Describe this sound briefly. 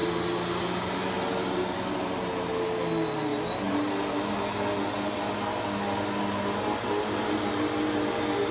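Bissell PowerForce bagless upright vacuum cleaner running over a shaggy rug with a steady high whine.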